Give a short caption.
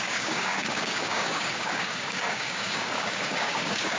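Shallow stream running over a ford, with dogs splashing through the water now and then.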